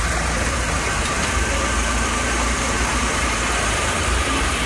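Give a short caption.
Concrete mixer pump running: a steady mechanical drone with a deep hum underneath and a few faint clinks.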